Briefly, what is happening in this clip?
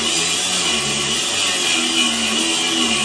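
Handheld power grinder cutting through metal stock to cut out a knife guard. It runs steadily throughout, its whine wavering up and down in pitch as it is worked into the cut.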